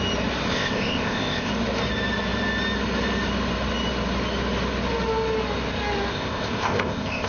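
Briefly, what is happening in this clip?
Heil front-loader garbage truck with a WhiteGMC cab running its engine to drive the hydraulic forks as a trash bin is lifted over the cab and dumped, with several knocks and clanks along the way.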